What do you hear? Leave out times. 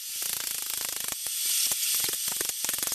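Ratchet handle clicking rapidly in repeated strokes as it turns the screw press that draws a camshaft bushing into a D115 engine block.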